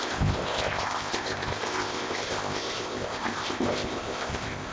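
Shallow seawater sloshing and splashing around legs as people wade through it: a steady wash of water with small, scattered splashes.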